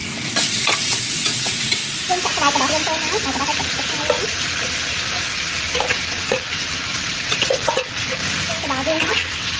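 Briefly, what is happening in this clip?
Food sizzling in a hot metal wok while it is stir-fried with metal spatulas: a steady frying hiss with frequent scrapes and clacks of the utensils against the pan.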